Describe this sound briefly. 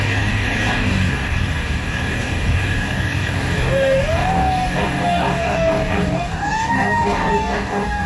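Fire engine sirens heard from inside the cab over the diesel engine and road noise. A slowly falling wail comes first.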